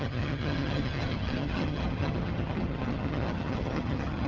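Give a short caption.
Long freight train's tank cars and other freight cars rolling past at speed: a steady rumble of steel wheels on the rails.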